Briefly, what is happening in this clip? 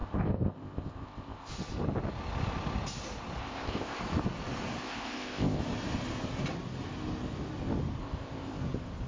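Split-body Heil Multitask SL garbage truck working at the curb: the engine runs steadily under the packer's hydraulics.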